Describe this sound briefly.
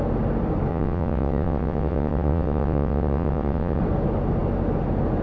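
Motor yacht's inboard engine running at slow speed, a steady low drone.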